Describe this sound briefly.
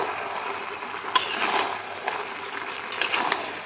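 A metal spatula stirring a pan of mixed-vegetable labra, with a few sharp scrapes and knocks against the pan over a steady sizzle.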